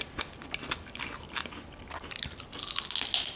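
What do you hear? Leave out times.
Close-miked biting and chewing of crispy honey-glazed fried chicken, with many sharp crunches and crackles from the crust.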